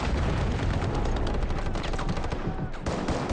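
Heavy automatic gunfire: several rifles firing rapidly at once, the shots overlapping without a break.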